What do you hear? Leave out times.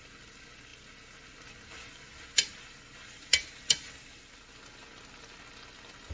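Tomato meat sauce sizzling in a hot frying pan as it is stirred and scraped with a wooden spatula.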